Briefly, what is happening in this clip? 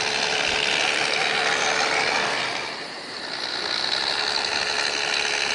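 Scale RC Jeep Wrangler JK Rubicon's onboard engine-sound module playing a simulated engine running as the truck crawls.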